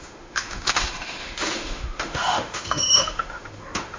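Metal bar tools (cocktail shaker, strainers) clinking and knocking against each other and the bar, with short scraping sounds and a brief metallic ring about three seconds in.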